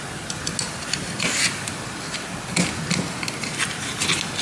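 Small plastic and metal parts of a microwave turntable synchronous motor clicking and tapping as its coil and terminal block are pressed back into the metal housing by hand. A scatter of faint clicks, with two sharper ones near the middle.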